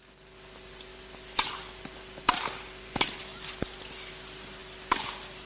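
Tennis rally: sharp pops of a racket hitting the ball, about eight in all, roughly every half second to a second, over a steady hum.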